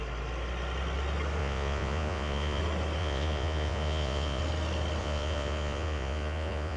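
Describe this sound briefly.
Fendt 920 Vario TMS tractor's six-cylinder diesel engine running steadily under load while pulling a Horsch Joker disc harrow through stubble, with a deep, even note.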